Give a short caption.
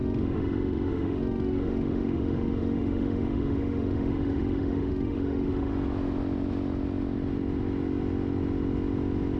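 Yamaha TW200's single-cylinder four-stroke engine running at a steady speed as the motorcycle is ridden.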